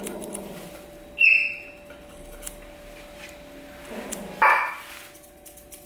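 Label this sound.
dog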